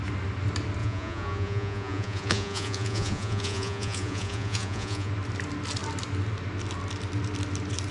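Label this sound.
drone parts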